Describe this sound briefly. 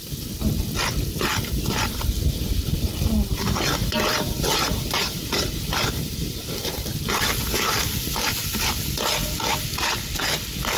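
Metal ladle stirring and scraping around a large metal cooking pot as flour is worked into hot liquid, over a steady low hiss.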